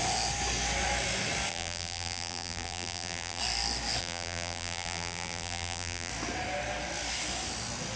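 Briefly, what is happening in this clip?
Overhead-drive electric sheep-shearing handpieces running steadily as they clip the fleece off sheep, a constant high buzzing hiss over a low machine hum.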